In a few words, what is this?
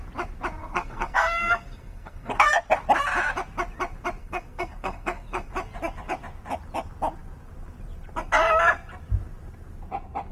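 chicken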